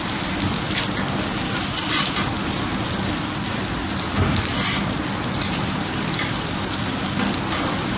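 Moong dal cutlets shallow-frying in a little oil on a flat pan: a steady sizzle with scattered crackles.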